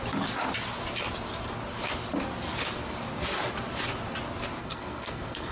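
Eating by hand: irregular short smacks and clicks of chewing and of fingers picking at sticky rice and fish on a plate.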